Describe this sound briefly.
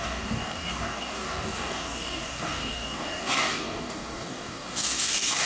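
Steam locomotive standing with a steady background hiss.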